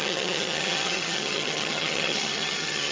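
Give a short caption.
iRobot Roomba i3+ robot vacuum running on a hardwood floor: a steady whir of its suction fan and brush motors, with a few brief clicks along the way.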